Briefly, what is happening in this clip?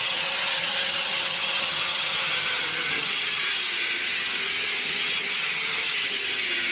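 Handheld power tool cutting through PVC well pipe.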